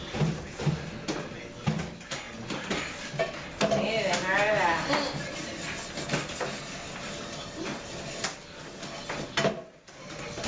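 Playing cards being passed hand to hand and tapped on a wooden tabletop in a fast card game, an irregular run of sharp clicks and taps, with voices over them, loudest about four to five seconds in.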